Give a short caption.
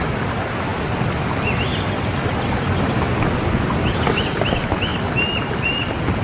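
Steady outdoor background noise with a small bird chirping.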